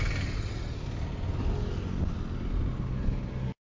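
Small engine of an auto-rickshaw running as it passes close by, under heavy wind rumble on the microphone. The sound drops out to silence for a moment just before the end.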